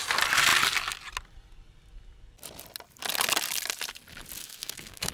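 A car tyre rolling over and crushing clear plastic clamshell boxes filled with coloured jelly, starting suddenly with a loud crackle and crunch of splitting plastic. After a pause of scattered clicks, a second burst of crackling and crunching comes about two and a half seconds in as the tyre presses down on jelly sweets.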